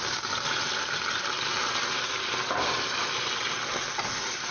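Garlic and anchovy frying in hot olive oil in a steel pan, a steady sizzle, as whole tomatoes go in and are stirred with a wooden spoon.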